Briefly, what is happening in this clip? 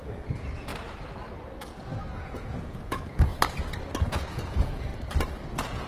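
A badminton rally.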